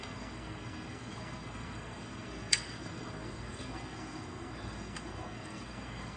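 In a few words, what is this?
brake hardware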